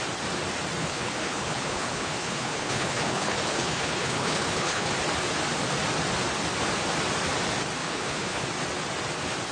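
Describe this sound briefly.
Waterfall splashing into a rocky pool: a steady hiss of falling water.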